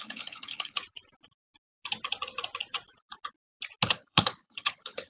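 Typing on a computer keyboard: two quick runs of keystrokes with short pauses between them, then slower, louder single keystrokes over the last couple of seconds.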